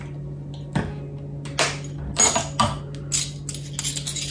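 Small clicks and clinks of a vanilla bottle and a metal measuring spoon being handled and set down on a stone countertop, a handful of sharp knocks with the loudest about two and a half seconds in, over a steady low hum.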